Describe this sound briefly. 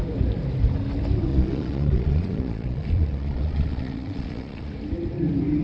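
Wind buffeting the microphone over surf on the shore, a fluctuating low rumble.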